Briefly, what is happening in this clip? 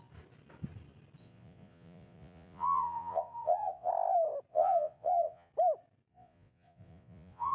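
Spotted dove cooing in repeated phrases. Each phrase opens with a rolled note and, in the longer ones, runs on into a quick string of short falling coos.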